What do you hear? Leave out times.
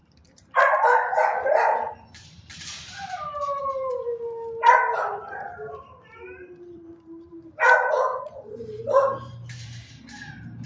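A dog barking and howling: about six sharp barks, several of them trailing off into long howls that slide down in pitch.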